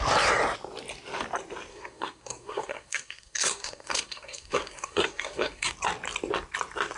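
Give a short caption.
Close-miked chewing of mouthfuls of rice and curry eaten by hand.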